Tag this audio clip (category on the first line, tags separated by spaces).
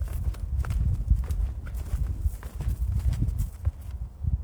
Soundscapes > Nature
birds dog nature walk